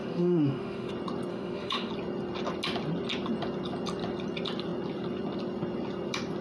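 Someone eating chicken wings: scattered wet mouth clicks and smacks from chewing, about five in all, with a short hummed 'mm' about half a second in. A steady low hum runs underneath.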